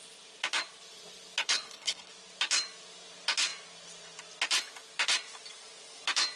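Center punch striking the face of a cast iron steam-engine cylinder head to deepen hole marks: about nine sharp metallic clicks with a short ring, roughly one a second, some doubled.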